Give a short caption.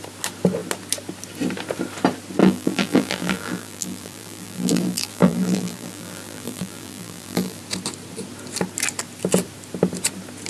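Irregular sharp clicks and scrapes of a small metal pick and precision screwdriver digging at the white waterproofing compound around the LED module of a 3 W LED garden spotlight, with soft handling knocks against its metal housing. The module appears to be glued in.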